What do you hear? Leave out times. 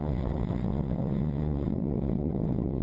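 Kawasaki KX250F's single-cylinder four-stroke engine being ridden hard, its pitch rising and falling again and again as the rider opens and closes the throttle and shifts gears.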